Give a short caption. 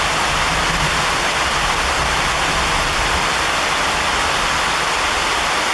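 Steady rain falling on the leaves of a tree: an even hiss of many drops.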